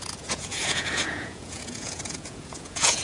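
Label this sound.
scissors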